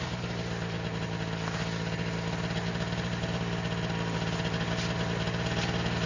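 An engine idling steadily, giving an even low hum that holds at one pitch.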